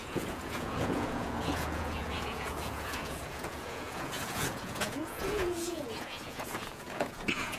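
Hushed, indistinct whispering and murmuring from a small group, with rustling and small clicks as they shuffle and handle things.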